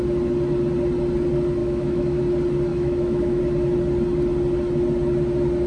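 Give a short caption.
Steady machine hum, like an electric motor or fan running, with one constant pitched tone over a low rumble.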